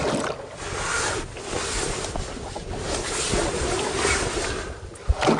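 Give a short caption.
Sea water washing against a small ocean rowing boat in the dark, coming in swells.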